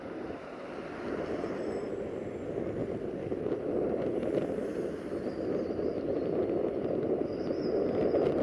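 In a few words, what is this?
diesel locomotive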